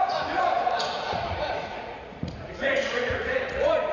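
Indistinct voices calling out in a reverberant gymnasium, with a few sharp bounces of a basketball on the hardwood court.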